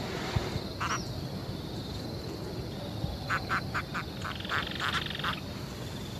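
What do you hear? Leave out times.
A frog croaking from the waterside.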